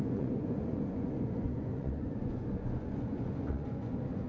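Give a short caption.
Cabin noise of an Airbus A340-300 rolling out after touchdown: a loud, steady rumble from its CFM56 engines, with thrust reversers deployed, and from the wheels on the runway. The rumble fades gradually as the aircraft slows.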